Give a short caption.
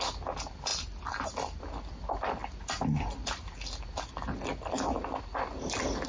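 A person chewing food close to the microphone: faint, irregular crunches and wet mouth clicks.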